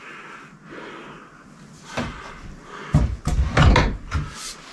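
Short knocks and clatters of PVC pipe and fittings being handled. The first comes about two seconds in, followed by a cluster a second later and one more near the end.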